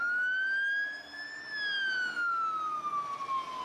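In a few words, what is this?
fire engine siren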